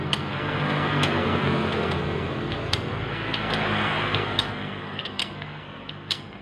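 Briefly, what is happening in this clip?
Light metal clinks and taps of a wrench and steel parts as a scooter's CVT driven pulley and clutch assembly is put back together by hand, about ten separate clicks.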